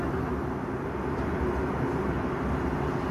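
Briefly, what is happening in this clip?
Steady drone inside the cabin of a Bombardier CRJ-700 in flight: the rear-mounted General Electric CF34 turbofans humming with air rushing past the fuselage.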